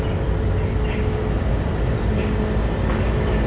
小琉球遊客中心, Hsiao Liouciou Island - Birds singing
Birds singing
Zoom H2n MS +XY